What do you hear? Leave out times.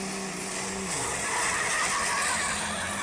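Racing truck diesel engines running at a drag strip: a steady engine note.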